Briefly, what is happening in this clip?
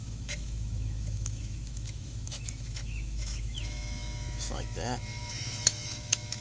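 A metal skimming tool stirring molten lead in a Lee electric lead pot, giving a few light clicks and scrapes against the pot over a steady low rumble.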